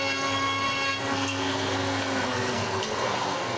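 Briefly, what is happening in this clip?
Table-mounted router with a bevel (chamfer) cutter running at a steady pitch.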